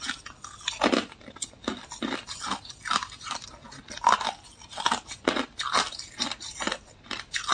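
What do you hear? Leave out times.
Hard clear ice balls being bitten and crunched between the teeth close to the microphone.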